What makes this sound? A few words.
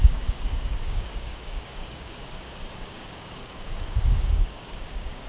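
cricket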